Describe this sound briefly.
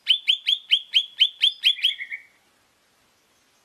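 Lesser green leafbird (cucak ijo mini) singing.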